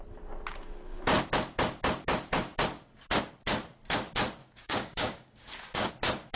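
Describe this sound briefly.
Rapid gunfire.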